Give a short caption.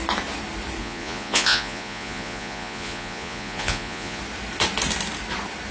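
Plastic cookie icing pouches being handled and set down on a wooden table: a few short crinkles and taps spread out.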